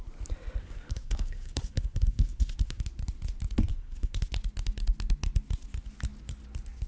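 Hands rubbing and sliding against each other close to a microphone: skin on skin, heard as quick, irregular dry crackles and swishes.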